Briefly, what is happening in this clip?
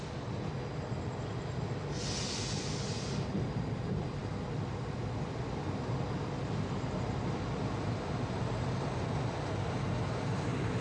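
Passenger train rolling slowly out of a station, heard from an open coach doorway: a steady rumble of wheels on the track that grows a little louder as it gathers speed.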